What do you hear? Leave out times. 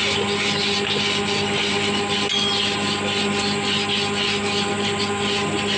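Hand-held wire brush scrubbing a fresh stick weld on a cast-iron tractor rear axle housing: rapid, continuous scratching strokes of steel bristles on metal, cleaning slag off the bead. A few sharper knocks break in, and a steady hum runs underneath.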